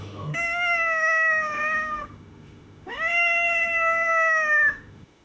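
A cat meowing: two long, drawn-out meows with a short gap between them, the second one sliding sharply up in pitch at its start.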